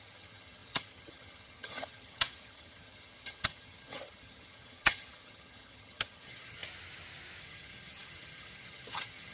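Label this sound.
knocks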